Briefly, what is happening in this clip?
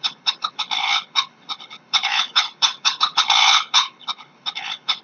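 Bird calls.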